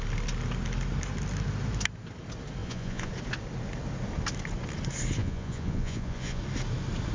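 Busy street traffic of motor scooters and cars: a steady low engine and road rumble with scattered clicks and taps. The sound breaks off abruptly about two seconds in and resumes a little quieter.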